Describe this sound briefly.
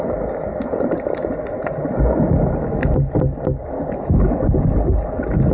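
Muffled underwater sound picked up by a camera held under water: uneven low surges and sloshing of water with a steady hum underneath, and scattered faint clicks.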